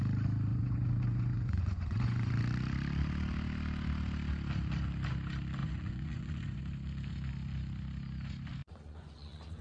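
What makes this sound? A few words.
quad bike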